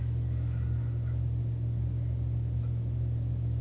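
A steady low hum with no other event, a constant background drone in the recording during a pause in speech.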